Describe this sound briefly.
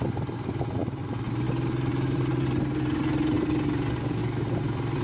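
Royal Enfield Himalayan's 411 cc single-cylinder engine running steadily under way on the move, heard from the rider's seat.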